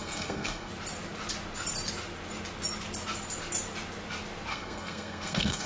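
A dog whining and whimpering, with scattered short clicks of eating and handling food, and one louder short sound about five and a half seconds in.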